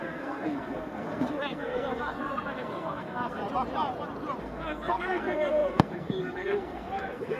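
Several voices on the football pitch shouting and chattering at once, with one sharp knock about five and a half seconds in.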